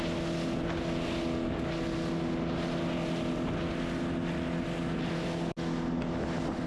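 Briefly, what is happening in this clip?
Outboard motor of a Zodiac inflatable boat running steadily under way, a constant engine drone over a broad hiss.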